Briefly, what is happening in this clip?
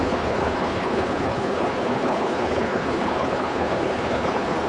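River rapids rushing steadily.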